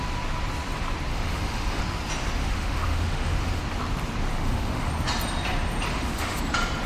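City street ambience: a steady low rumble of traffic, with a few sharp clicks and brief high-pitched tones near the end.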